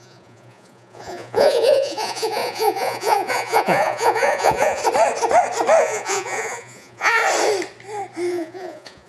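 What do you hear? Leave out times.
A toddler laughing hard.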